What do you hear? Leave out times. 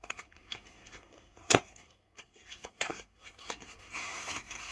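Cardboard product box being opened by hand.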